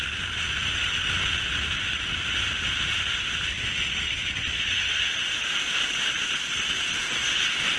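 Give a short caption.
Steady wind rush and road noise at highway speed, picked up by a camera mounted on the outside of a moving car.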